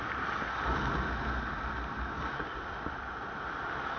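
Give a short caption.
Steady wind rushing past a helmet-mounted camera during flight under an open parachute canopy, with a few stronger low gusts of buffeting.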